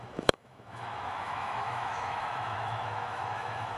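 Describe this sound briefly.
Cricket bat striking the ball.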